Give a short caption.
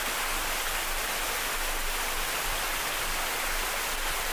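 Steady rush of flowing river water from an unfrozen stretch of a small forest river.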